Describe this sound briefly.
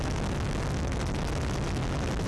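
Steady, low boat-engine drone, very loud and unchanging, with a thick noise over it.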